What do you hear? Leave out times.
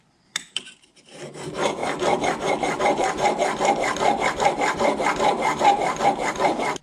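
A woodworking tool rasping across wood in quick, even strokes.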